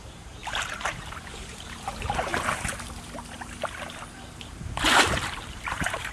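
Shallow water splashing and sloshing as someone wades and works a bamboo basket fish trap in it, in several short bursts, the loudest about five seconds in.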